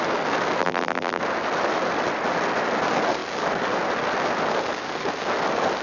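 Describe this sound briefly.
Wind rushing over the microphone of a camera on a moving motorcycle, mixed with the bike's engine and road noise as it rides at speed.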